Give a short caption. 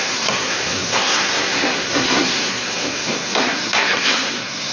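Racks of raw pork spare ribs slapped down and shifted on a stainless steel table: about half a dozen sharp, irregularly spaced slaps and knocks over a steady low hum.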